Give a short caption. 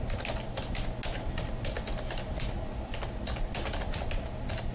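Typing on a computer keyboard.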